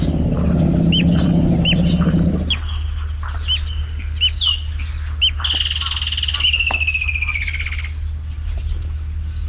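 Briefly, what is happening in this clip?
Birds in the bush chirping and calling repeatedly.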